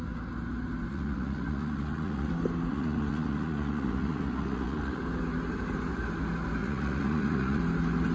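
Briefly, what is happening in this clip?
John Deere 9860 STS combine harvester running steadily at working speed: a constant mechanical drone with a low, even hum and no change in pace.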